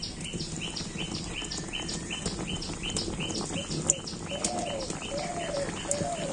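Birds chirping: a quick high chirp repeated about three times a second, with lower arched calls near the start and again from about four seconds in. Underneath is the faint sizzle of balushahi dough frying in warm oil in an aluminium karahi.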